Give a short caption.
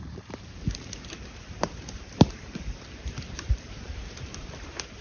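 Wood campfire crackling, with frequent sharp pops over a low steady rush.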